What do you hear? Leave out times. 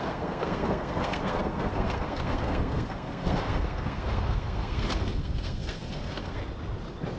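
Wind buffeting the microphone over water rushing and splashing along the hull of a sailboat under way. A steady rushing noise with scattered short splashes.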